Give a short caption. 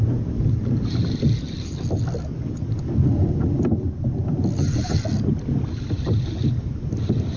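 Wind buffeting the microphone and water slapping against a plastic fishing kayak while a hooked fish is played. A spinning reel whirrs in a couple of short spells.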